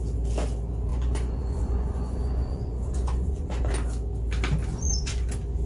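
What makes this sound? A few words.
handling noise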